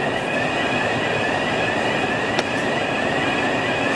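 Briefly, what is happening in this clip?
Automated overhead crane carrying a 10.5-tonne autoclave door, running steadily in a large echoing hall. Over the machinery noise sit several steady high tones with a fast warble.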